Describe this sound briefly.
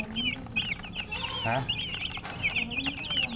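A flock of baby chicks peeping nonstop: many short, high cheeps overlapping in a steady chatter.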